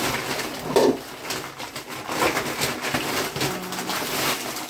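A large plastic shopping bag rustling and crinkling as hands rummage through it to pull items out, with one louder thump about a second in.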